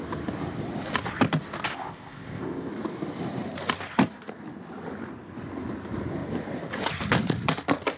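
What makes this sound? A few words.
skateboard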